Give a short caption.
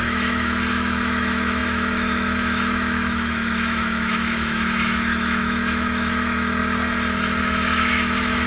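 ATV engine running at a steady riding speed, with a few short sharp knocks as the machine rattles over the trail.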